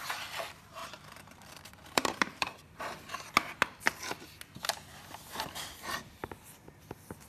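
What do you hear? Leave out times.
Hard plastic robot-vacuum charging dock being handled.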